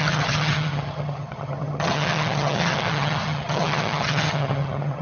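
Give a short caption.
Mephisto consumer fireworks cake firing: sharp shots in quick clusters one after another, each volley trailing off in a fading hiss before the next.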